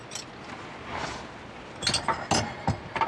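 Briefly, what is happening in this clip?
A scattering of light, sharp clinks and clicks of small hard objects being handled.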